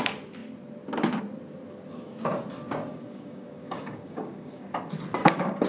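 Pool balls clacking on a pool table: the cue tip striking the cue ball and balls knocking into one another and the cushions. It comes as a scatter of sharp clacks, the loudest near the end.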